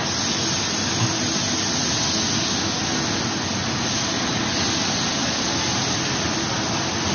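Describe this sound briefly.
Rubber profile extrusion and vulcanization machinery running: a steady mechanical hum under a strong, even hiss.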